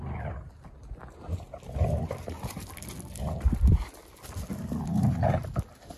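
Two dogs play-wrestling on bare dirt, with scuffling and dog noises. A low thump about three and a half seconds in is the loudest sound.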